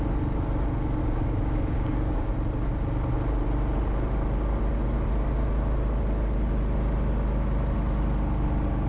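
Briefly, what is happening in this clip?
2022 Kawasaki KLR650's single-cylinder engine running steadily while riding a gravel road.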